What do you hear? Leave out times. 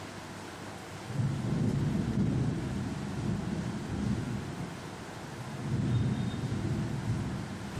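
A steady background hiss.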